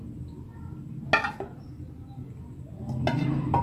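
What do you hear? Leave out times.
A metal spoon clinks against the pan and bowl while white sauce is scraped out and spread over boiled macaroni in a nonstick frying pan.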